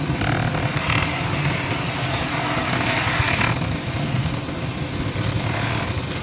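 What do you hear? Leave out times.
A machine running with a steady low hum.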